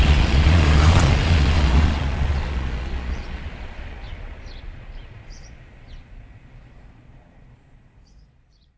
Soundscapes > Nature
A recording of a train passing by with birds in the background.
car, Field, ambience, recording, train, residential